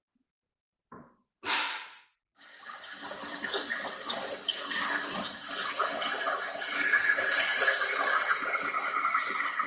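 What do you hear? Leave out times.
Johnson horizontal metal-cutting bandsaw cutting through steel stock.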